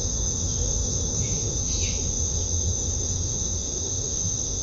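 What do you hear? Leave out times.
A steady, faint night-insect chorus of crickets, a continuous high shrill trill.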